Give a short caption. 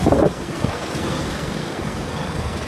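Go-kart engines running as karts drive round the circuit, with wind buffeting the microphone in gusts.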